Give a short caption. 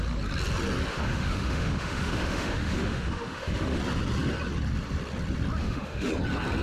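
Small petrol engine of powered lawn-care equipment running steadily.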